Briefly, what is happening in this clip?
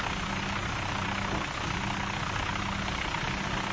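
Helicopter in flight: loud, steady engine and rotor noise with an even, low rotor beat.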